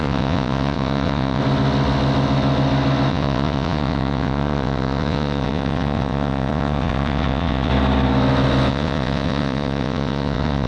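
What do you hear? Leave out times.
Paramotor engine running steadily in flight, close and loud.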